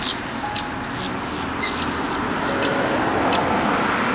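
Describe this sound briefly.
Outdoor ambience.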